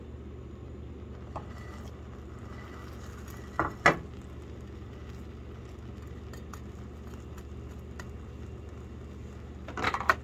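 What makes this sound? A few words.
spatula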